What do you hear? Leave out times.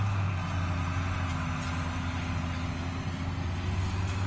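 Heavy diesel engine of an earthmoving machine running under changing load.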